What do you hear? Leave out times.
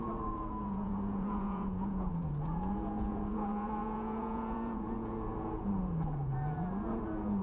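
Peugeot 106 rally car's four-cylinder engine heard from inside the cabin, pulling hard at high, steady revs.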